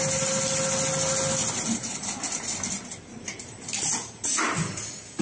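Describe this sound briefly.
Richpeace two-head, six-knife perforation sewing machine running.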